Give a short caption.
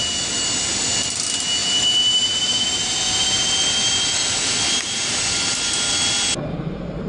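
Cockpit noise of a C-160 Transall in flight: the steady drone and high whine of its two Rolls-Royce Tyne turboprop engines, the whine dipping slightly in pitch and recovering.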